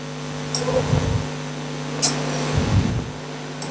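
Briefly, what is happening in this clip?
Steady electrical hum.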